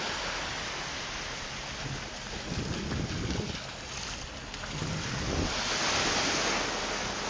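Small surf waves breaking and washing up the sand at the shoreline, a steady rush of water. Wind buffets the microphone in two low rumbling gusts, about three seconds in and again about five seconds in.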